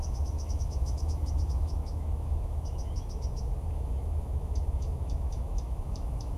布袋濕地生態園區, Budai Township, Chiayi County - Wetland area
Wetland area, Bird sounds, Wind, Traffic sound
SoundDevice MixPre 6 +RODE NT-SF1 Bin+LR
臺灣省, Taiwan, 9 August, ~16:00